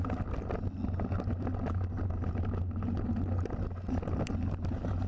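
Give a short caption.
Wind buffeting the camera microphone during a mountain bike ride, a steady low rumble over the hiss of knobby tyres on a dirt singletrack, with frequent small rattles and knocks from bumps in the trail.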